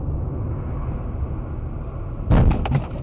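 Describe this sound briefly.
Dashcam recording inside a car on a snowy highway: a steady rumble of road and wind noise.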